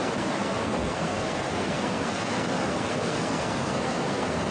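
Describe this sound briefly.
Caribbean Sea surf breaking on a rocky shore.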